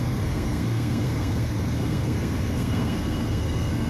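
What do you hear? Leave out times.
Steady cabin noise of a jet airliner climbing out after takeoff: a deep engine drone and rushing air.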